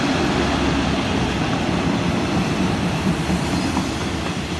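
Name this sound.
train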